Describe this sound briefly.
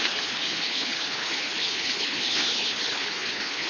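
Garden hose spray nozzle hissing steadily as it sends a fine mist of water over the grass.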